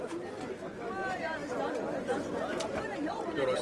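Spectators' voices overlapping in chatter, with no single clear speaker.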